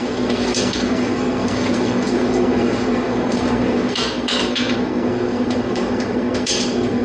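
Metal tongs clicking against a plate a few times while turning pieces of fish, over a steady low hum.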